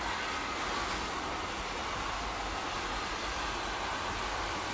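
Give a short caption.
Electric-hauled intermodal container freight train passing close at speed: a steady loud rush of wheels on rails.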